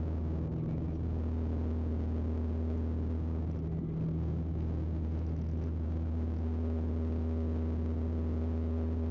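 Widerøe Dash 8 turboprop engines and propellers running steadily, heard from inside the cabin, as a loud low drone with a few steady humming tones while the aircraft rolls on the ground.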